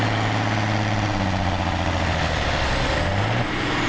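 Pulling tractor's turbocharged six-cylinder Mercedes OM352 diesel running hard, its pitch dropping in steps as it pulls against the sled, with a high turbo whine falling slowly.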